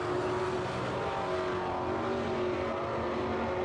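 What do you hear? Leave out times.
Dirt-track race trucks' engines running at racing speed around the oval, a loud steady drone that rises and falls slightly in pitch as they go through the turns.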